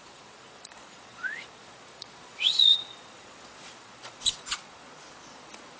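A person whistling to call a dog: two short rising whistles, the second sliding higher and held for a moment, followed by two quick sharp clicks.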